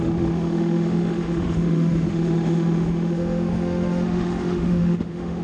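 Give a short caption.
Legends race car's Yamaha motorcycle engine running at steady throttle, heard from inside the car's cabin.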